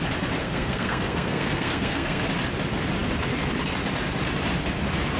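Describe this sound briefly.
Freight cars of a Norfolk Southern train (boxcars, tank cars and covered hoppers) rolling past at steady speed: a continuous rumble of wheels on rail with a dense run of clicks as the wheels cross rail joints.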